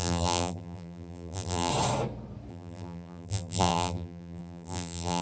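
Kitchen knife slicing carrot strips on a cutting board: four rasping strokes, about one and a half seconds apart.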